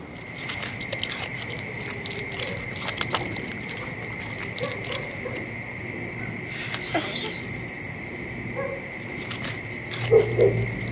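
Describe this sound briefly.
Crickets chirring in a steady high trill, with scattered small clicks and rustles.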